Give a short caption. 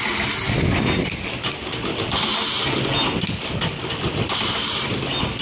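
An automatic wire tinning machine running through its cycle.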